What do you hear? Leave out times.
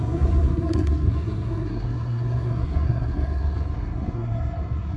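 Freight train pulling away after its rear locomotive, a GE ES44AH diesel, has gone by. A low rumble of engine and wheels on rail with a faint steady hum over it fades steadily as the train recedes.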